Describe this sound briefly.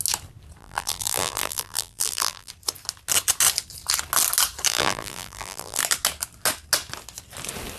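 Plastic shrink wrap being torn and peeled off a Blu-ray case, crinkling.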